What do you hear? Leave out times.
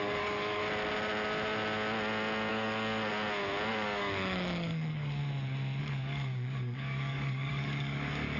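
On-board sound of a Swift SC92 Formula Ford 1600 race car's four-cylinder Ford Kent engine at racing speed. It holds a high, steady note.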